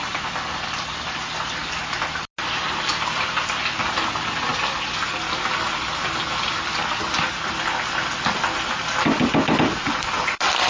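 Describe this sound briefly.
Chopped bok choy sizzling in a hot pan.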